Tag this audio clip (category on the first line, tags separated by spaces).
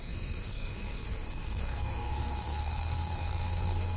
Sound effects > Natural elements and explosions
crickets night nature chirping insects bugs